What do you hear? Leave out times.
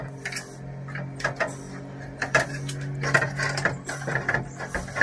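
Irregular clicks, knocks and scrapes of hand work on a VW T2 bay-window camper's steel passenger door, with a steady low hum underneath.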